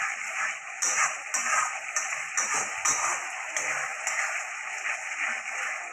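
Spatula stirring a watery onion-and-spice masala in an aluminium kadai over a steady sizzling hiss, knocking and scraping against the pan about twice a second from about a half to four and a half seconds in.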